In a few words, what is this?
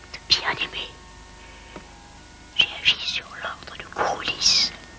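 whispering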